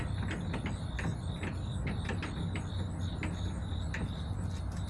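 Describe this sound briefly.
A steady low hum with many irregular light clicks and taps scattered through it.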